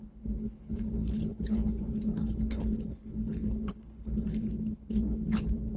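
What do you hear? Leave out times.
A spoon stirring and mashing chopped egg salad with mayonnaise and mustard in a wooden bowl: soft wet squishing with irregular scrapes and taps of the spoon against the bowl.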